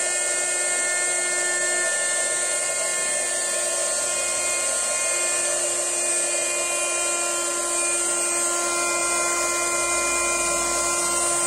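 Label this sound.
vacuum cleaner motor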